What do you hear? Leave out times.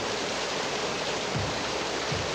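Heavy rain falling in a steady hiss.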